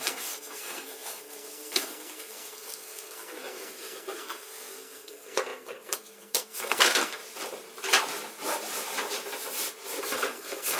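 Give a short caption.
Rustling and irregular clinks and knocks of camping gear being handled and stuffed into a fabric rucksack, over a faint steady hum.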